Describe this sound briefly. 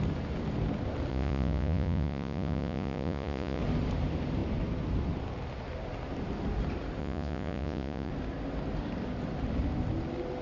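City street traffic.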